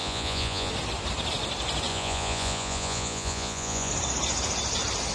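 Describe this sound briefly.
Summer meadow ambience: high-pitched chirping and chirring.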